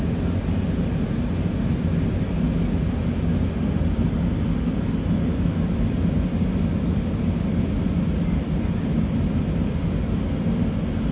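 Steady low outdoor rumble, even throughout with no distinct events.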